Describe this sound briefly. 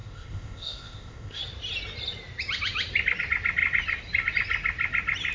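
Morning chorus of wild birds: several birds chirping and calling.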